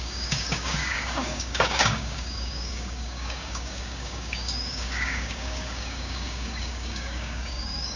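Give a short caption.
Birds calling.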